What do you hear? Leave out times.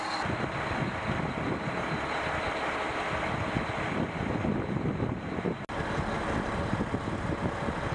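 Heavy military vehicle engines and machinery running loudly.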